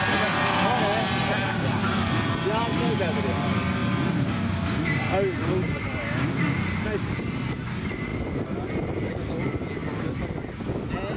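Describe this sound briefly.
A pack of small classic racing motorcycles accelerating away together, their engines revving with many overlapping rising and falling pitches.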